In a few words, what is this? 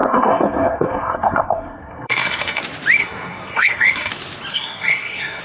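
bird bathing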